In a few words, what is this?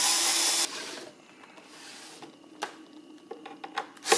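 cordless drill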